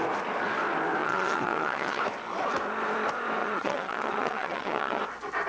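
Studio audience laughing loudly and steadily. Near the end, a different sound with rapid, even pulses takes over.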